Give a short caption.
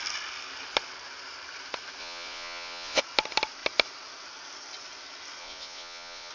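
H0-scale model train (Burlington Northern F45 locomotives with a string of freight cars) running on the layout.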